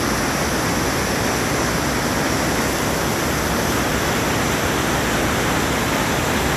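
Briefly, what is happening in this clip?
A waterfall's falling water rushing steadily, an even, unbroken noise.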